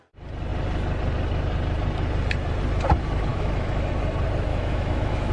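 Car driving, engine and road noise heard from inside the cabin, starting suddenly about half a second in after a faint low hum. A short knock about three seconds in.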